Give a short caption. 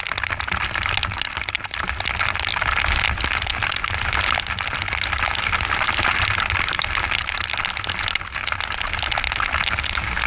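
Heavy rain pelting a motorcycle rider's camera on the move: dense, continuous crackling raindrop hits over a steady low rumble.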